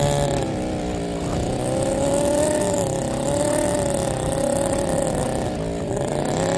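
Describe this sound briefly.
Toyan FS-L400BGC miniature water-cooled inline four-cylinder gasoline engine running in an RC 6x6 truck, its pitch rising and falling again and again as the throttle opens and closes.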